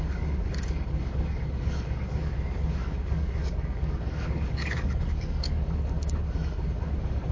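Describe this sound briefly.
A boat's engine running with a steady low hum, with a few faint scattered clicks from a fishing reel being cranked by hand.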